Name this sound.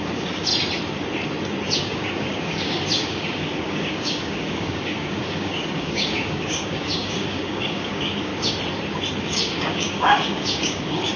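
bird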